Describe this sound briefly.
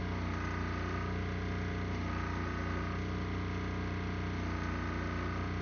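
Stick welding on a kei truck's broken steel frame.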